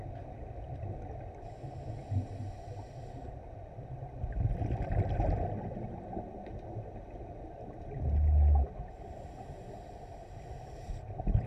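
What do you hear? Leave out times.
Scuba breathing heard underwater.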